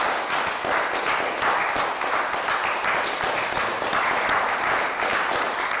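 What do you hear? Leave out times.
Audience applauding: a steady spell of many hands clapping.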